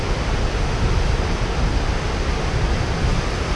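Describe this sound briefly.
Ocean surf breaking on a beach, with wind buffeting the microphone and adding a heavy, fluttering low rumble.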